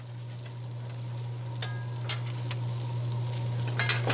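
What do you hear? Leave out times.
Sausage patties sizzling on a flat griddle, a steady fizzing hiss with a few light clicks.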